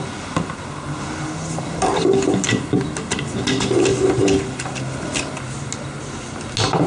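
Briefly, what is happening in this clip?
LEGO Technic plastic parts clicking and rattling as they are handled and pressed together, in irregular clusters of sharp clicks with quiet gaps between them.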